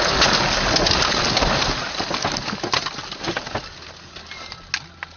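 A car crashing off the road into roadside trees and brush: a loud impact, then about two seconds of crunching and breaking glass as it ploughs through branches, fading into scattered cracks and ticks of falling debris.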